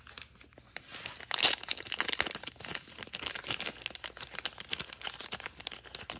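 Dense crinkling and rustling of something being handled, loudest about one and a half seconds in.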